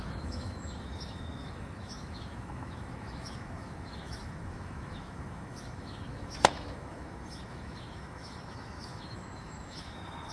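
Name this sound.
outdoor ambience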